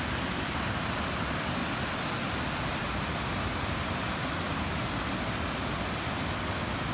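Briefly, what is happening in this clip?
Waterfall: white water rushing and splashing down over rock ledges, a steady, unbroken roar of noise.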